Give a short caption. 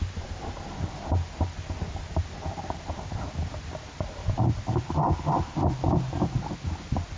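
A man weeping close to a microphone: irregular sobs and caught breaths.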